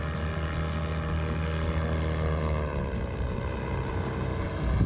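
Paramotor's small engine and propeller running as it flies overhead: a steady drone that drops in pitch about three seconds in.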